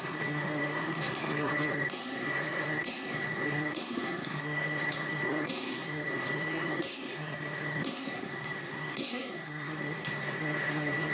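Hammer blows on a white-hot billet of layered EN42J and 15N20 steel on an anvil, about a dozen strikes at roughly one a second: forge-welding the Damascus stack. A steady hum runs underneath.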